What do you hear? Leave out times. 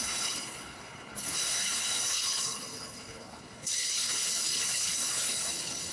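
Amtrak Amfleet passenger coaches rolling past close by: steel wheels running on rail with a steady rumble.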